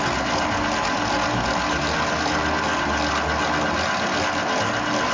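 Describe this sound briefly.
An electric pasta machine's motor running steadily: a continuous mechanical whirring hum with a few steady tones over a hiss.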